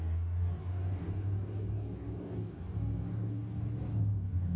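An engine running steadily at idle, a constant low hum.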